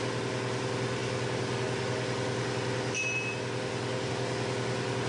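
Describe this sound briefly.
Steady mechanical hum while a skid steer tire is inflated on a tire changer through an air hose.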